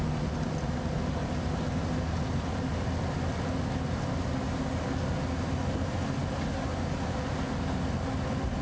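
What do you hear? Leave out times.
Rio Grande Southern Galloping Goose #7 rail motorcar's engine running steadily as it moves along the track, heard from inside the cab up front.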